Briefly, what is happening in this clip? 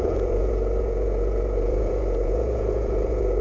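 Honda XR600 dirt bike's air-cooled single-cylinder four-stroke engine running steadily as the bike rides a dirt track, heard from a GoPro mounted on the bike.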